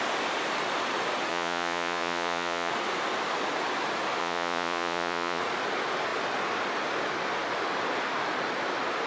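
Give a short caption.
River water rushing over rocks in a gorge, a steady, even rush.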